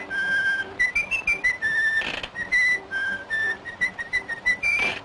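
A tune whistled as a quick run of short notes jumping up and down, over faint backing, as a theme laid under the intro.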